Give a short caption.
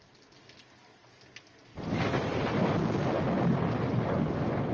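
Heavy monsoon rain.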